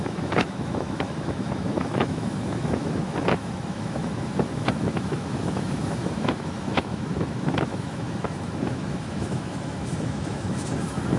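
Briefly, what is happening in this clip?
Wind buffeting the microphone of a moving motorcycle, with frequent crackling gust pops over the steady rush of the ride.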